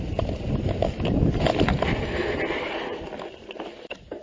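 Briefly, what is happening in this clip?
Mountain bike running over rough trail.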